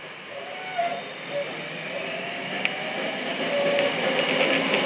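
Tokyo Metro Namboku Line subway train pulling away and gathering speed, heard from inside the rear car. Faint motor tones drift in pitch while the running rumble grows steadily louder.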